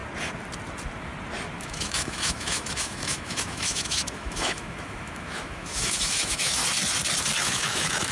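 Snow crunching and crackling as a dachshund pushes its snout into it and digs. A few faint crunches come first, then a dense, crisp crackling from about five and a half seconds in.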